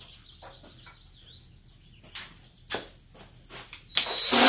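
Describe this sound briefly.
Light clicks and taps of a small right-angle disc sander being handled.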